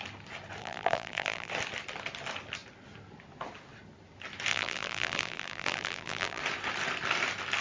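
Clear plastic bag crinkling as it is handled and unwrapped, in two spells with a quieter pause between them.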